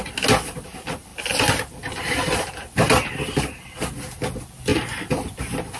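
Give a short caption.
Cardboard Funko Pop boxes being handled and set back on wall shelves: scattered light knocks, taps and rustles, with soft thumps from moving about the room.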